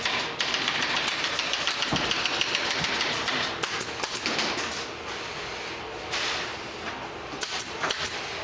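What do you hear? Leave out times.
Canvas stretching machines working in a production shop: a dense, irregular run of rapid mechanical clicks and taps over a faint steady hum.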